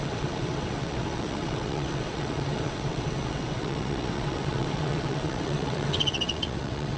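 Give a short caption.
Propeller-driven light aircraft's engine and propeller drone heard inside the cockpit.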